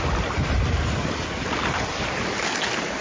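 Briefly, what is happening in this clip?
Small waves washing over a sandy beach in the shallows: a steady hiss of moving water with a few brief swishes and splashes, and a few low rumbles along the way.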